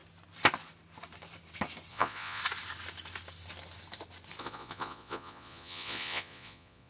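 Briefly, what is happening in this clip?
Paper pages, pockets and tucked-in cards of a thick handmade junk journal rustling as they are flipped and handled.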